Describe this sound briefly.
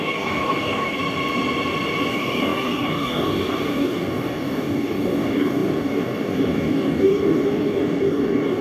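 Madrid Metro Serie 8000 train pulling out of an underground station.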